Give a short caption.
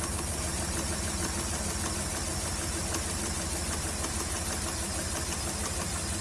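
Whirlpool WTW5000DW1 top-load washer's drive running steadily, heard from beneath the tub.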